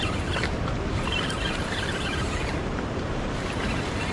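Steady rush of river water flowing past the bank.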